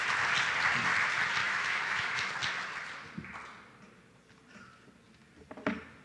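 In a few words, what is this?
applause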